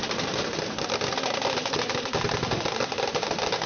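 Automatic gunfire in rapid, continuous bursts, the shots coming close together without a break.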